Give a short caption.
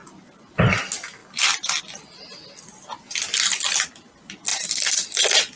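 Scattered handling noises of food and wrappers over a metal tray: light clicks, scrapes and rustling.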